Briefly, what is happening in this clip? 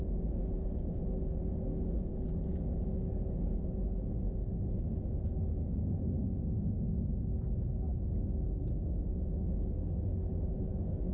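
Cabin noise of an Airbus A321 taxiing, heard from a seat behind the wing: its IAE V2500 engines run at taxi power under a steady low rumble with a constant hum.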